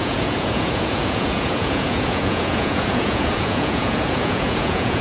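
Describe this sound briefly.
Waterfall cascading down a rocky gorge: a steady rush of falling water.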